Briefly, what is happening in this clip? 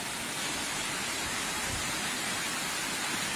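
River water rushing, a steady, even roar of flowing water.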